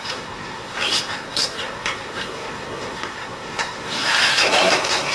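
A pet budgie knocking a cage toy about: scattered light clicks and rattles, busier over the last two seconds, with one sharp knock just before the end.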